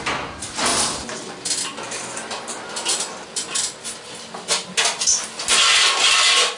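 A hand tool scratching and scraping lines into a plastered wall in short strokes, with one longer scrape about five and a half seconds in and a few scattered knocks.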